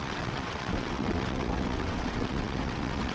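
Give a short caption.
Heavy rain drumming on the nylon tent fly, heard from inside the tent, with a strong low rumble.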